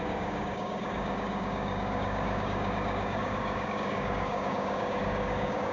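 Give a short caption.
Caterpillar D8T dozer's diesel engine running steadily.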